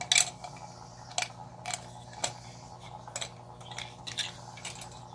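Small, irregular clicks and taps of the tiny rear doors of a diecast International Durastar box van being worked shut by hand. The doors are touchy and don't want to close correctly.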